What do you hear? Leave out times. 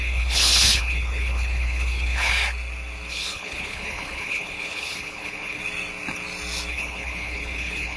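Barn owls in the nest hissing: a few short raspy hisses.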